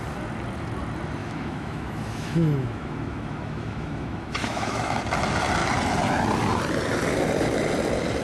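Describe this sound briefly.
Steady city street traffic rumble.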